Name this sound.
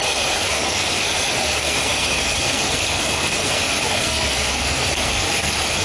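ambient noise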